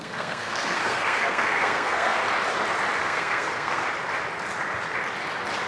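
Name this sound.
audience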